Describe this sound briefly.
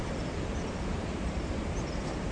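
Steady rushing noise, even and unbroken.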